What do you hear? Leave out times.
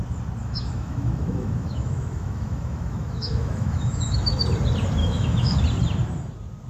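Small birds chirping and twittering outdoors, short high calls scattered throughout.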